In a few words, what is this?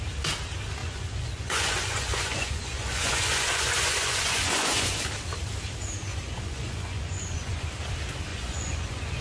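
blade chopping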